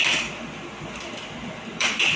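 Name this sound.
walker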